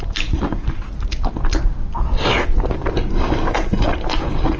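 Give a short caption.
A person biting and chewing braised pork belly with the microphone close to the mouth: a dense, continuous run of short mouth clicks and smacks.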